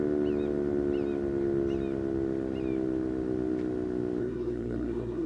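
Sentry 3V8-H outdoor warning siren winding down after a short test alert: a steady multi-note wail whose pitch slowly sinks while it fades a little.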